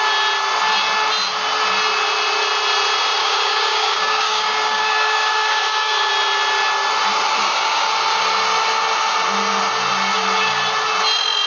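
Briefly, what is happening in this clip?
CNC router with a quarter-inch spiral bit engraving grooves into a hardwood tabletop: the router motor's steady whine over the noise of the bit cutting wood, shifting slightly in pitch a few times.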